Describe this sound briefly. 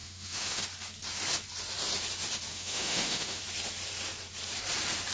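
Thin plastic bags rustling and crinkling as they are handled and pulled open.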